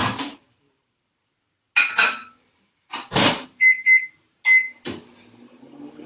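Microwave oven being loaded and started to melt butter: a few clicks and knocks with the door shut in a loud clack about three and a half seconds in, three short keypad beeps at one pitch, then the oven starts running with a low steady hum.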